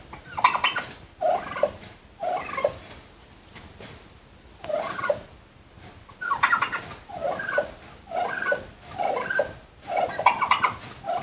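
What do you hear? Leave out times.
Tom turkey calling at its own reflection in a mirror.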